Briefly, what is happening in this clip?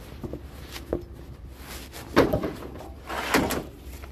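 Irregular knocks, clunks and rattles, some loud and sharp and others short and scraping, scattered through the stretch over a low steady hum.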